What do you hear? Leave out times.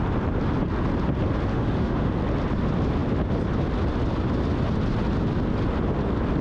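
Steady road noise of a car cruising on a freeway: an even rush of tyres and wind with no distinct events.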